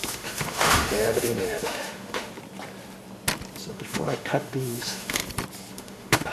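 A man's voice in short, indistinct phrases, broken by a few sharp knocks or taps, over a steady low hum.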